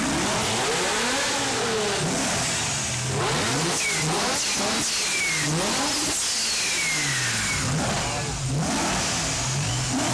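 BMW M6's V10 engine revved repeatedly, each blip climbing and falling back about once a second, answered by a Ferrari F430 revving in the background. A thin falling whistle follows several of the revs.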